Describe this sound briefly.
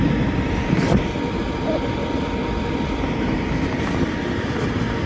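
Steady whooshing rush of the electric blower that keeps an inflatable bounce house inflated.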